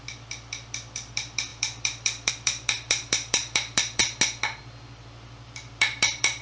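Small metal-headed hammer tapping a glued oak dowel down into a chair joint. About twenty quick, even taps come over four and a half seconds, growing louder, each with a short ring; after a pause of about a second a second quick burst of taps comes near the end.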